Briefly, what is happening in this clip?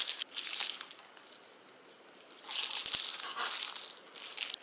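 Paper sandwich wrapper crumpled and crinkled by hand.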